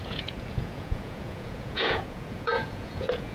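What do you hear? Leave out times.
A stuff sack and a packet handled by hand.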